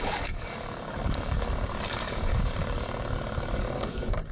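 Baitcasting reel being cranked, its gears giving a steady whir that stops near the end as a small bass is lifted from the water. There is a sharp click about half a second in.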